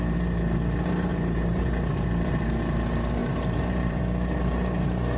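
Outboard motor of a small open boat running under way at a steady speed, heard close up with an even, unchanging pitch.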